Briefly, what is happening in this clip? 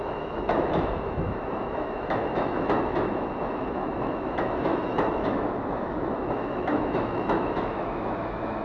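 New York City subway train pulling into a station and passing close by: wheels clack over rail joints, with high-pitched squeals as the cars go past.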